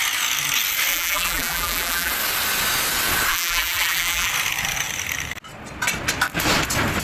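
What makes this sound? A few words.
angle grinder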